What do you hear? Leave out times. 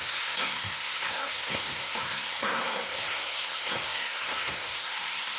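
Smoked turkey wings, onion and tomato sizzling in hot oil in a metal pot, with a steady frying hiss. A wooden spoon stirs them, giving scattered short scrapes and knocks against the pot.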